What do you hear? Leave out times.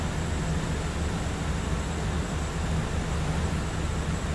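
Jet airliner cabin noise in cruise flight: a steady, even rush of engine and airflow with a low hum, and a thin high whine on top.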